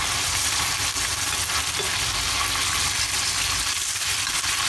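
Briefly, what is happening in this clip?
Skin-on chicken sizzling steadily as it pan-sears in oil in a stainless steel skillet.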